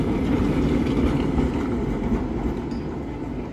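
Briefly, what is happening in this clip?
Vintage ASEA M21 tram running past on street track, a steady rolling rumble with a low hum.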